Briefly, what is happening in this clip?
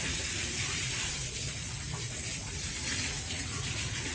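Water from a garden hose.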